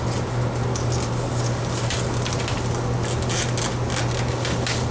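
Sphagnum moss rustling and crackling in short irregular ticks as hands press and work it while line is wrapped and tied around an orchid mount, over a steady low hum.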